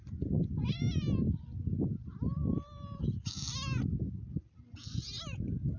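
Young tabby cats meowing, about four separate wavering meows, one of them loud and high near the middle, over a constant low rustling.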